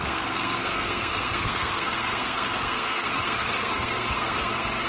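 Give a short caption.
A small engine running steadily, an even unbroken hum, with a few light knocks now and then.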